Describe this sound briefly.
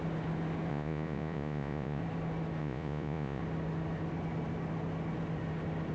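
Claas Jaguar self-propelled forage harvester running steadily at working speed while chopping corn silage: a loud, constant engine hum at one steady pitch over the rush of the cutterhead and crop flow.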